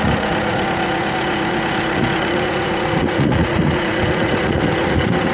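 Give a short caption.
Hitachi EX75US-5 compact excavator's diesel engine running while the boom, arm and bucket are worked, with a steady whine and irregular surges in loudness.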